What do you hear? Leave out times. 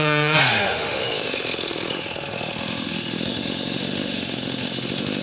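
Two-stroke Jonsered chainsaw cutting through oak logs: three long full-throttle runs, the pitch sagging under load in the cut, with brief drops to idle between them.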